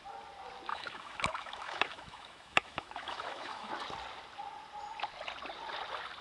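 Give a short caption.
Kayak paddling on a slow river.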